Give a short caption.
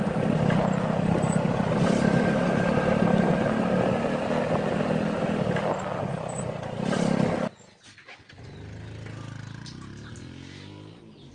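Motor scooter engine revving, its pitch rising and falling several times before it fades away.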